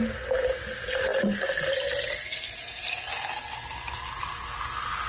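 Soda poured from a plastic bottle into a glass jar, faint. A few knocks and splashes early on, then a steady pour whose pitch rises as the jar fills.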